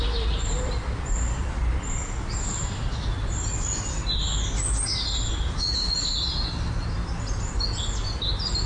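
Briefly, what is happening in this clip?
Several songbirds singing in overlapping phrases.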